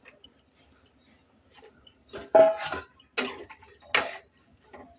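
A metal spatula scrapes and clanks against a metal pan of simmering dal and pumpkin pieces, four or five short strokes in the second half. Before them there is a faint, steady ticking of the simmering.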